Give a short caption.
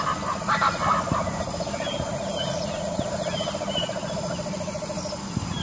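Animal calls: a string of short repeated calls.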